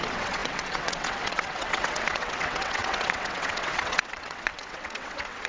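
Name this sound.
crowd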